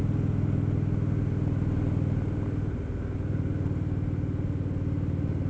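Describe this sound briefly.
Indian Roadmaster's air-cooled V-twin engine running steadily at road speed, heard from the rider's seat.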